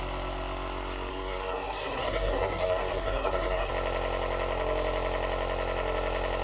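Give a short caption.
Airbrush air compressor's electric motor running steadily.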